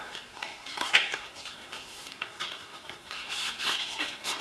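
Paper and plastic wrapping rustling and crinkling as items are handled and pulled out of a cardboard box. It comes as short, scratchy rustles, the loudest about a second in.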